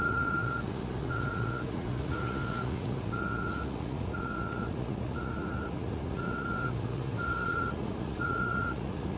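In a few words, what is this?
back-up alarm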